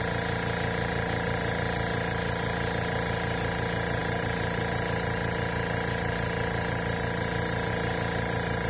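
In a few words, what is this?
airbrush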